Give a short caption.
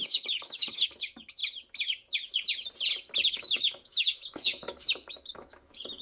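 A brood of day-old chicks peeping: many short, high peeps, each sliding downward in pitch, overlapping in a continuous chorus.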